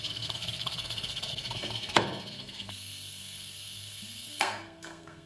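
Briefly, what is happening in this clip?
Aluminium pressure cooker with a weighted valve hissing steam from the valve as it comes up to pressure.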